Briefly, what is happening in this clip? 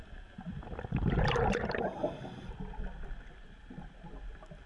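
Scuba diver's regulator exhaling underwater.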